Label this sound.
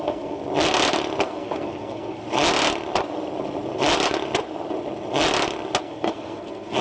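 car engine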